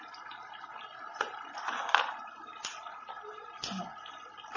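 Dry, crisp pork cracklings rustling and crunching as fingers stir and squeeze them in a pan, with a handful of scattered sharp crackles.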